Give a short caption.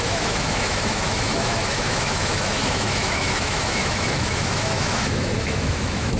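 Steady splashing hiss of a fountain's falling water.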